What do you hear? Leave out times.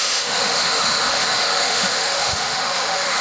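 Rebuilt Bulleid West Country class Pacific 34046 Braunton standing with steam hissing from it, a steady, even hiss.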